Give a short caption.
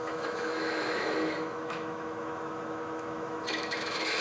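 Wood lathe running with a steady hum while a turning tool cuts the spinning wood.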